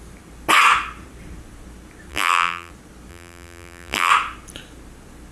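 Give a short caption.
Small white long-haired dog barking.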